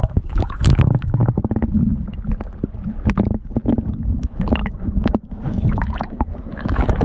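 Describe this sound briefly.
Shallow seawater splashing and gurgling around a GoPro as it is dunked in the surf.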